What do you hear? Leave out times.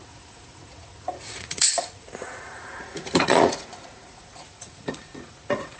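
Metal parts clinking and knocking against a stainless steel pan and the X-ray head's metal housing as the oil-covered transformer is worked out and the housing lifted. The knocks are irregular, a handful of them sharp and loud among quieter clicks.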